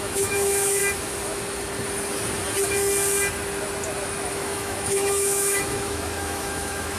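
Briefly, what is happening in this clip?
CNC router spindle whining steadily while drilling a row of holes in sheet metal.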